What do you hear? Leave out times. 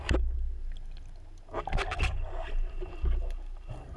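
Underwater noise through a speargun-mounted camera.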